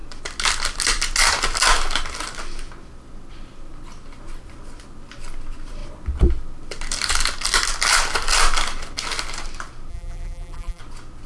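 A stack of trading cards flipped through by hand: two runs, each a few seconds long, of rapid light clicks and slides as card edges snap past one another. Between them, a little past the middle, comes a single soft thump.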